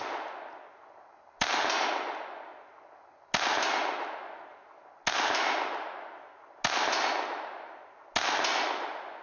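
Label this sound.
pistol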